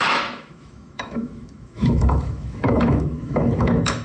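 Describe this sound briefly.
Bench vise being loosened and a brass-topped air-tank valve lifted out of its jaws.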